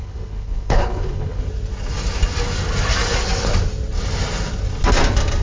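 A metal baking tray being slid onto an oven's wire rack: a sharp metal clank about half a second in, a scraping slide over the next couple of seconds, and a second, louder metal clank about four and a half seconds in.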